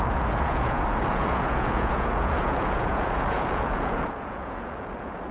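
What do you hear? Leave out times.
Rocket engines firing at liftoff: a loud, deep, continuous rumble.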